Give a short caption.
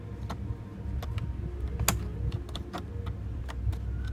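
Clicks and short scrapes of laptop RAM sticks being unlatched, pulled from their slots and set down on the plastic case.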